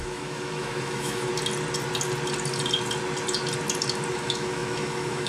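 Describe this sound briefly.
A wheat-flour puri deep-frying in hot oil: the oil sizzles and bubbles.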